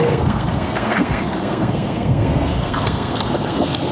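Wind rumbling on the microphone over water sloshing against a boat, with a few light knocks.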